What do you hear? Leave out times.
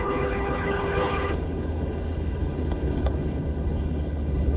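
Steady low engine and road rumble heard from inside a moving truck's cab, broken by three long horn blasts.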